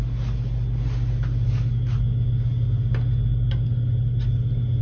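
A steady low mechanical hum, with soft footsteps on carpet showing faintly every half second or so.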